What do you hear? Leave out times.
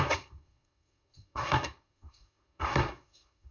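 Large kitchen knife slicing a raw potato into rounds on a plastic cutting board.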